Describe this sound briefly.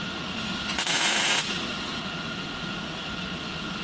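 MIG welder tacking a patch panel into a 1959 VW single cab's front floor: four short bursts of arc crackle, the last two a little longer.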